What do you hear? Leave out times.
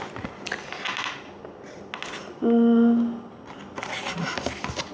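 A hardcover picture book being handled, with rustling of the pages and cover and a few light clicks.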